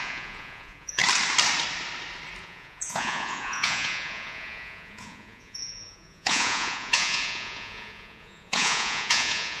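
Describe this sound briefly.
Frontenis rally.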